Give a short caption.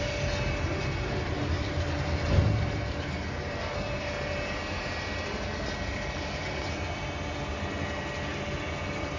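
Macrotech Filterall MTUHV 3000 transformer oil filter machine running with a steady mechanical hum and a few held tones.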